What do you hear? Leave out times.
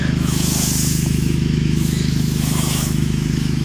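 An engine running steadily, a low even hum, with several brief rustles of cut grass being brushed through.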